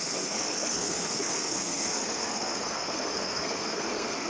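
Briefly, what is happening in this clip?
River water rushing steadily through a riffle.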